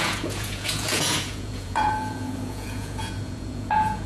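Wooden spoon stirring cheese and cream in a small pot: a couple of scraping strokes, then three separate knocks against the pot that ring briefly.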